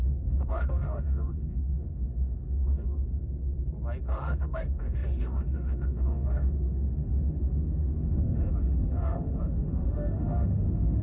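Steady low rumble of a vehicle moving through road traffic, heard from on board, with brief muffled voices over it.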